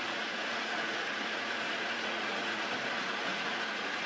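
Electric blower forcing air into a blacksmith's forge fire: a steady rushing noise with a faint low motor hum underneath.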